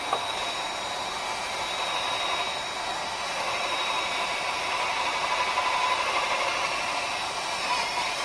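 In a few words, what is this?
drill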